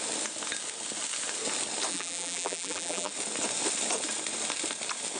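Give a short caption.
Slices of beef tongue sizzling on a hot grill pan: a steady hiss with many small crackling pops.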